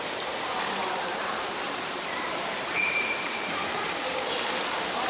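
Steady splashing and running of pool water, with the water stirred as a man in a wetsuit moves and stands up in it; a short high tone sounds about three seconds in.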